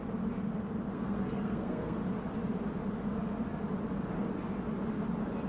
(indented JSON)
{
  "title": "Schwartzkopffstraße, Berlin, Germany - Kirschbaum mit Bienen und anderen Insekten",
  "date": "2020-04-12 13:00:00",
  "description": "Ein Sonntagmittag während des Corona-Lockdowns, ein Kirschbaum in voller Blüte mit, offenbar, Tausenden Insekten, vor allem Honigbienen.\nA Sunday noon during the Corona-lockdown, thousands of all kinds of bees in a fully flowering cherry-tree.\nUna domenica al mezzogiorno durante il cosi detto lockdown, migliaia di una grossa varieta di api in un albero di ciliege.",
  "latitude": "52.53",
  "longitude": "13.38",
  "altitude": "38",
  "timezone": "Europe/Berlin"
}